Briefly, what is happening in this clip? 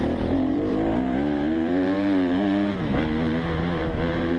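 Motocross dirt bike engine revving hard up close, heard from the rider's own bike.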